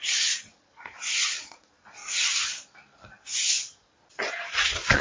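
Broom sweeping a tiled floor in regular strokes, one swish about every second. Near the end the strokes run together with a few low bumps.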